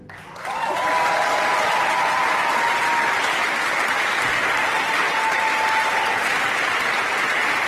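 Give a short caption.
The last sung note dies away into a brief hush.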